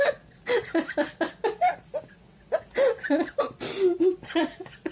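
A woman laughing and giggling in a string of short bursts, mixed with a few indistinct spoken sounds.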